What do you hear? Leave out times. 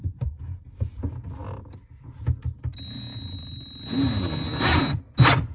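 Cordless drill driving a screw through a long extension bit: a few knocks from handling the tool.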